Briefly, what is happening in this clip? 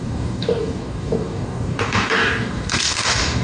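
Light, scattered clicks and taps of measuring spoons and containers being handled at a blender jar while ingredients go in.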